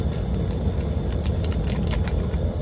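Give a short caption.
Gas camping stove burning steadily under a square aluminium pot of steaming water, with light packet crinkles.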